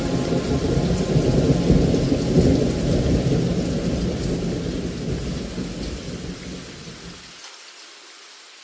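A deep rumble over a steady hiss, swelling about one and a half to two and a half seconds in and then slowly dying away.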